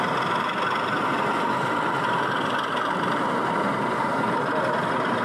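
Diesel locomotive engine sound running steadily from a DCC sound-fitted 00 gauge model diesel locomotive's small speaker.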